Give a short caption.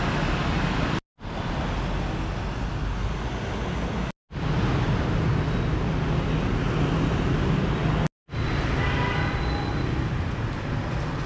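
Road traffic noise on a city street: a steady wash of passing vehicles with a heavy low rumble. It is broken by four brief silent gaps where the recording cuts between short clips.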